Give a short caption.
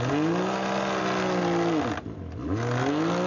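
Can-Am Maverick X3 side-by-side engine running at high revs as its tyres spin in thick, deep mud.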